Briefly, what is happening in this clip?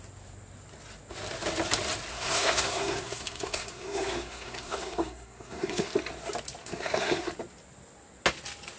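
Dry vegetation and dead branches pulled and broken by hand: scattered sharp cracks and woody knocks of snapping twigs and sticks.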